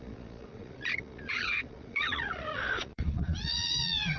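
Domestic cat meowing: a few short, harsh cries about a second in, then a long, clear meow that rises and falls in pitch near the end.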